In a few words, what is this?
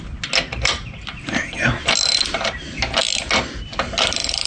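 ratchet wrench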